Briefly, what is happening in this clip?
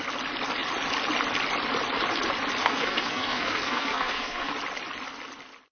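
Water rushing and trickling.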